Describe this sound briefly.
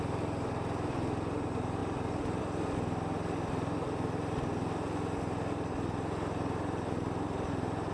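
Castel Garden lawn tractor's engine running steadily while towing a loaded trailer of firewood.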